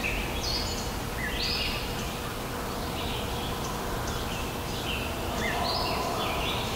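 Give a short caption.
Songbirds chirping and singing in a steady run of short, high notes, over a low steady outdoor rumble and a faint steady hum.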